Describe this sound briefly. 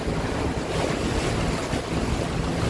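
Small open river tour boat under way: its motor running with a steady hum, water splashing along the hull, and wind buffeting the microphone.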